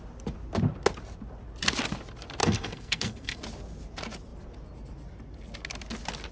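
Paper being handled: quiet, scattered rustling and crinkling with a few light taps.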